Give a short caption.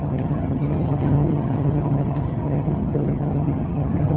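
Steady running noise of an MRT train heard from inside the carriage: low rumble with wheel-on-rail noise as it travels along the elevated track.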